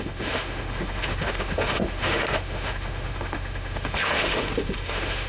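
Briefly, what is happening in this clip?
Portuguese Water Dog moving on carpet: her metal collar tag clinking and paws padding.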